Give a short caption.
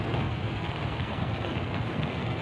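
Heavy rain falling steadily on a tin roof.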